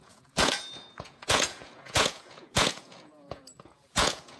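Pistol shots fired during a timed practical shooting stage: five sharp shots, the first four a little under a second apart, then a longer pause before the fifth, each followed by a brief echo.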